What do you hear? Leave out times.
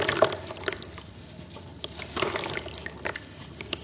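A damp block of packed charcoal sand being crumbled by hand into a plastic basin of shallow water.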